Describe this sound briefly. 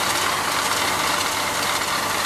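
A Case tractor's diesel engine running steadily while it pulls a ROC RT1000 hay merger, together with the merger's pickup and belt lifting and moving cut wheat hay.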